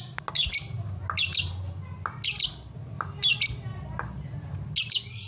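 Lovebird giving short, shrill, harsh calls, repeated in quick bursts, some in pairs, about once a second, with a few sharp clicks between them. This is a calling display meant to provoke a rival lovebird into answering.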